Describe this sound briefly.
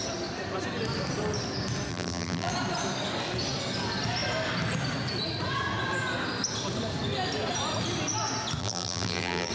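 A basketball being dribbled and bounced on a wooden gym floor, with indistinct voices of players and onlookers echoing in a large sports hall.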